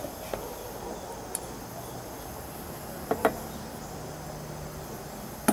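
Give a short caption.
Spoon knocking and scraping against a mixing bowl as a stiff scone dough is stirred by hand, with a few sharp knocks.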